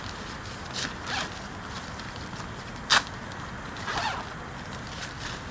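Tent door zipper worked by hand in a few short rasping strokes, about a second in and again around four seconds, with a sharp click about three seconds in.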